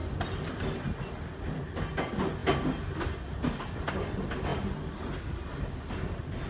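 Electric trolley car running along the track: a steady low rumble of wheels and running gear, with irregular clicks and clacks from the wheels on the rails, thickest in the middle.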